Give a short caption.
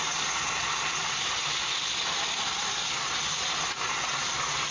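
Steady rushing running noise of an electric train at speed, heard from inside the driving cab. The sound is sped up fourfold along with the picture, and a faint high whine runs through it.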